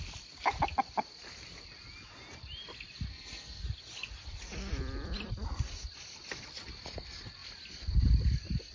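Backyard flock of chickens clucking, with a quick run of short, sharp clucks about half a second in and softer scattered calls after. A low rumble comes near the end.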